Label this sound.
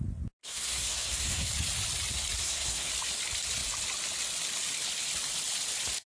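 stream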